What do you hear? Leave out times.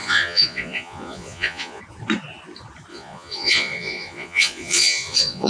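Scattered light metallic clicks and taps as a Bendix Zenith carburetor and its float are handled while the float height is checked. The clicks come at irregular intervals, and a few of them ring briefly.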